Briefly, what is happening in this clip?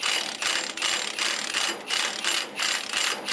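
Cordless electric impact driver hammering on a nut welded to a broken-off bolt, worked forward and reverse to back the bolt out.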